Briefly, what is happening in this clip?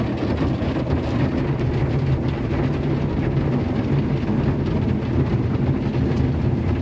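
Autec AES-425 automatic car wash machine starting up abruptly and running steadily with a deep rumble and hum, slowly growing louder.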